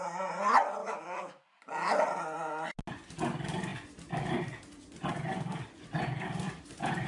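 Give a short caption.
A dog making drawn-out, wavering vocal sounds.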